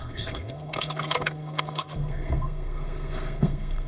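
Handling clatter: a quick burst of sharp clicks and rattles about a second in, with fainter clicks after it, over a faint steady low hum.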